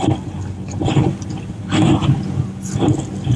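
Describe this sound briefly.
A small bass flopping on grass and being grabbed by hand: a run of irregular soft thumps and rustles.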